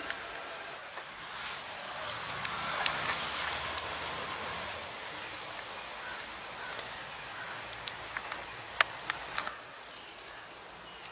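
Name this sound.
crow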